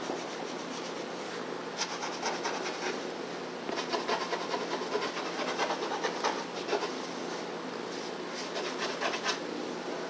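Cat grooming itself, its tongue rasping over its fur in faint, rapid scratchy strokes that come in three bursts, the longest in the middle.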